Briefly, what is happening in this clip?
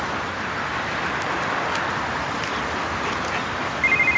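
Mobile phone ringing.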